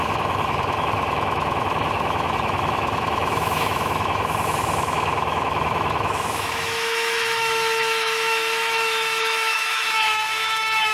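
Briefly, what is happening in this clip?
Trim router with a flush-trim bit running at a steady high whine while trimming oak plywood flush with the cabinet edge.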